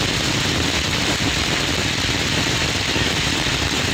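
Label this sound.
applause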